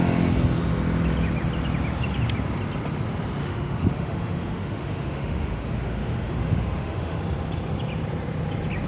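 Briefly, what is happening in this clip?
A motor vehicle's engine passing close by.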